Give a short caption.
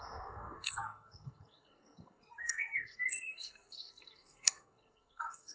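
Small birds chirping and twittering in short, scattered calls, some rising and falling in pitch.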